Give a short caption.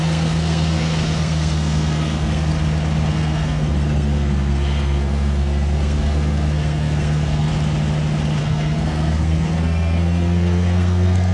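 Truck engine running at low revs, its pitch slowly rising and falling.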